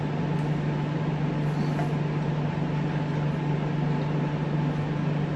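Steady low mechanical hum with an even hiss, unchanging throughout: an appliance or ventilation drone in a small room.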